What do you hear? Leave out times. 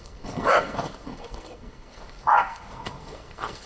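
A dog barking.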